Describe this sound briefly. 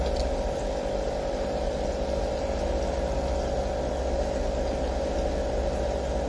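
Steady low mechanical hum with a faint hiss and one constant mid-pitched tone.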